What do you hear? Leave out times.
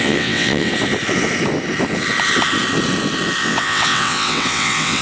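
Engine-powered radio-controlled helicopter flying with its smoke system on: a high engine and rotor whine that rises and falls in pitch several times as it manoeuvres and passes. Gusty wind buffets the microphone underneath.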